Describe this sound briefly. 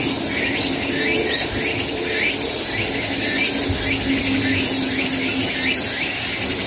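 Late-summer insect chorus.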